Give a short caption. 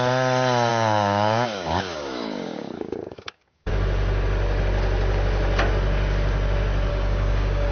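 Husqvarna L77 two-stroke chainsaw cutting into a white oak log, its engine pitch wavering up and down under load.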